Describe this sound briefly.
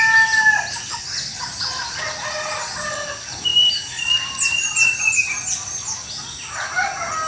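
A sirit uncuing (kedasih cuckoo) calling again and again.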